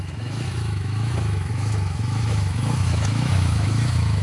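Bajaj Pulsar N160's single-cylinder engine running as the bike wades through a stream, its low note swelling and fading every half second or so as the throttle is worked. The engine keeps running without stalling in the deep water.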